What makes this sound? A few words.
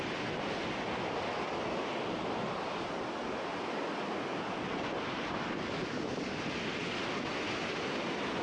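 ocean waves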